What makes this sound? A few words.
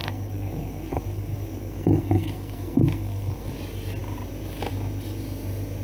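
hum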